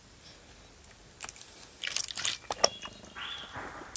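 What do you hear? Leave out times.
Aluminium foil crinkling in several short, crisp bursts as a foil packet is pulled open by hand.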